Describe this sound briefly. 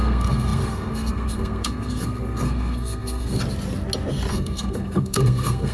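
Hands handling the plastic parts of a removed VW Golf 7 xenon headlight unit, the bulb's igniter cap and ballast.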